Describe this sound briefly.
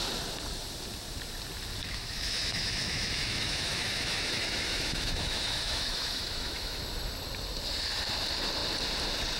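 Surf on a sea beach.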